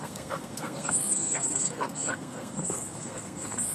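A bearded collie panting faintly as it runs on grass, with thin high chirping in the background, clearest about a second in and near the end.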